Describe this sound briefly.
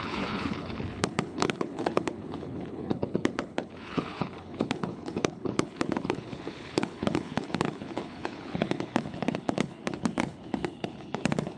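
A Japanese wide starmine fireworks barrage.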